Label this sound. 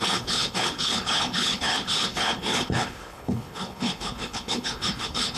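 sandpaper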